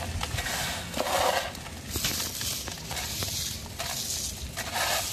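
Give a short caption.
Crisp deep-fried onion shreds being crushed and crumbled by a gloved hand on a steel plate.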